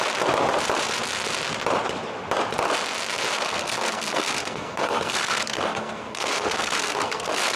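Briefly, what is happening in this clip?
Fireworks display: a continuous barrage of aerial shells bursting and crackling, with brief lulls between volleys.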